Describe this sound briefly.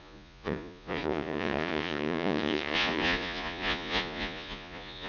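A few sharp knocks as a rod is worked against a barred window.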